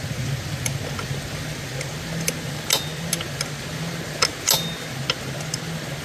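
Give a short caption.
Scattered light clicks and taps over a steady low hum.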